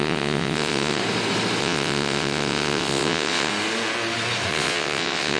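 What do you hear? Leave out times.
Small engine of a scaled-down mini car running and revving.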